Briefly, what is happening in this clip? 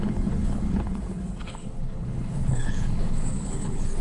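A vehicle's engine running steadily as it drives slowly down a narrow lane, with road noise.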